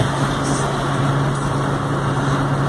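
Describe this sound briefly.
Car travelling at highway speed, heard from inside the cabin: a steady low drone of engine and tyre noise.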